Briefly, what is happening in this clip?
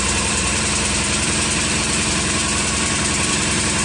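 Small engine-driven portable generator running steadily.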